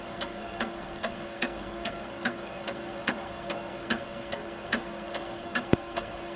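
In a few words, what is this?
clock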